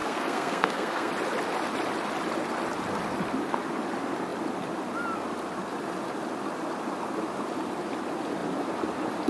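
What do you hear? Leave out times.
A shallow river flowing over rocks, making a steady, even rushing sound.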